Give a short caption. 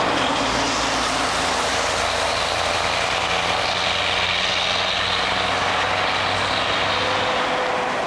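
Scania R-series truck with a trailer approaching and accelerating, its engine note dropping and building again in steps through gear changes.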